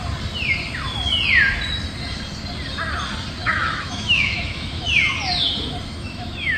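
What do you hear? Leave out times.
A dense chorus of small animals calling: many short chirps, each falling in pitch, overlapping with no break over a low background rumble.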